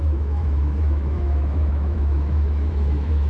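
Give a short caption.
A steady, loud low rumble of outdoor background noise.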